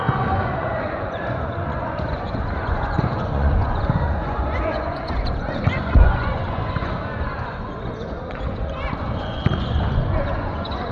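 Volleyball being played in a gymnasium: a steady din of players' voices and calls, with the thuds of the ball being struck. One loud, sharp smack of the ball comes about six seconds in.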